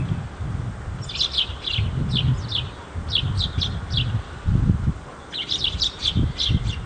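Sparrows chirping: several quick runs of short, high chirps, over an uneven low rumble.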